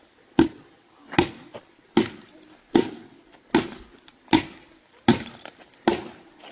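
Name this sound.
wood striking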